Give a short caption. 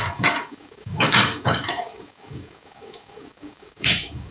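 Plastic K'nex rods and connectors clicking and rattling as they are handled and snapped together, a run of short clicks in small clusters.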